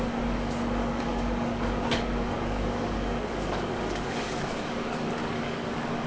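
A PEEK 3D printer running, with a steady hum and fan noise under a constant tone. A low pulsing throb beneath it stops about two thirds of the way through.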